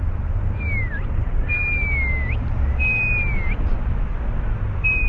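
Four high whistled calls, each a long, slightly falling note that ends in a quick upward flick, spaced about a second or more apart, over a low wind rumble.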